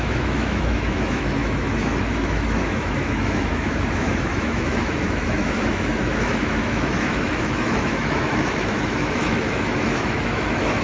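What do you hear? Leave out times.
Industrial A4 paper cutting machine running: a steady, dense mechanical noise of the machine working as paper from the rolls feeds through its rollers.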